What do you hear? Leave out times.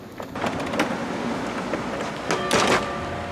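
A door being handled and shut: a few sharp clicks and knocks.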